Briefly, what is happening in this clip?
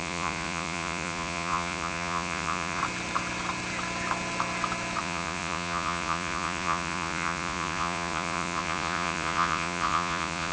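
Steady electrical mains hum over the whole recording.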